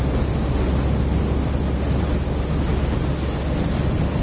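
Steady rumble and rush of a moving road vehicle heard from inside, engine and tyre noise with a heavy low drone.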